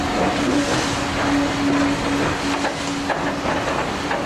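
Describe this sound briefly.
Steam-hauled train of passenger coaches rolling past, its wheels clicking over the rail joints, with the locomotive's steam exhaust in the mix and a steady low tone under it.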